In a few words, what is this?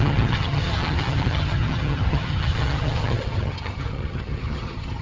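mountain bike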